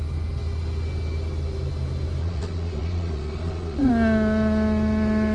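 Electric slide-out motor whining loudly as the switch is held to draw the bedroom slide fully in; it starts about three and a half seconds in, dips in pitch for a moment as it takes the load, then holds a steady pitch. Under it runs the low, steady hum of the motorhome's idling V8 engine.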